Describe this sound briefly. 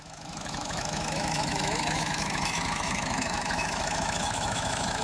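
Farm tractor's diesel engine running steadily as it pulls a tine cultivator through a field.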